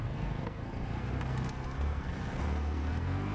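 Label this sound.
motorcycle engine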